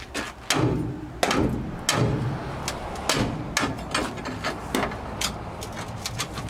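Hammer blows on steel at the engine mount perch on the truck's frame: a run of sharp, ringing strikes, irregular, about two a second, starting about half a second in. The old engine perch is being knocked off the frame.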